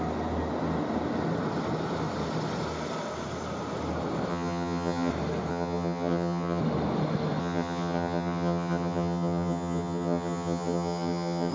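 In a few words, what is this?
diesel train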